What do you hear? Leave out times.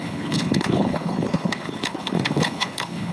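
Irregular small clicks and taps of a Phillips screwdriver and fingers on a plastic cowl cover as the two small screws of a van's cabin air filter intake cover are backed out.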